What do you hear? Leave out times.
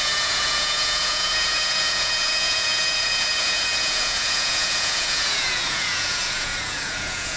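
Automatic hot-air plastic welding machine running, its hot-air blower motor giving a steady high whine over a rushing hiss.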